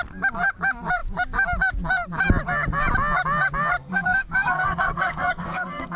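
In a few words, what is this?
goose call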